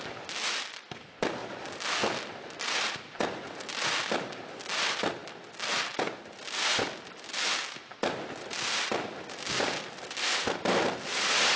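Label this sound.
firework cake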